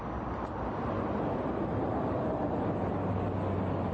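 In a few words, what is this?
vehicle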